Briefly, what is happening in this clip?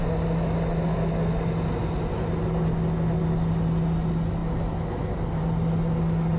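Recovery truck running steadily with its winch at slow speed, hauling a submerged vehicle up a boat ramp.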